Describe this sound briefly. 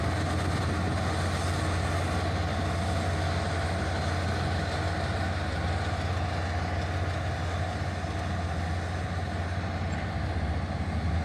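Small crawler tractor's engine running steadily under load, driving a rear-mounted rotary tiller through the soil of a harvested paddy field. It slowly grows quieter as the tractor moves away.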